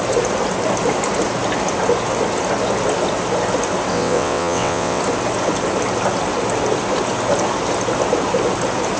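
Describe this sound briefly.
Aquarium filter running: steady trickling, bubbling water with a low hum underneath.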